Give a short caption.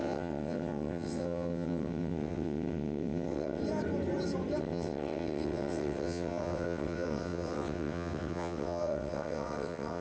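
A pack of 500 cc kart cross buggies racing on a dirt track. Several engines run at once, revving up and down as the cars accelerate and brake through the corners.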